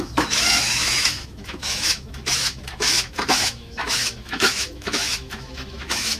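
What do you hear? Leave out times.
Cordless drill running in many short spurts, backing out the screws that hold the 8-inch subwoofers in their enclosure.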